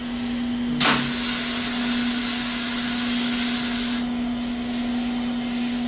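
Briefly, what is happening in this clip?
Steady hum of a Carl Zeiss Contourecord 1600G contour measuring machine's drive as its stylus traces a gear profile under CNC control.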